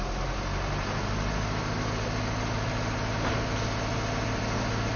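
Crane truck's engine idling steadily, its note shifting slightly about a second in. One light knock near the middle.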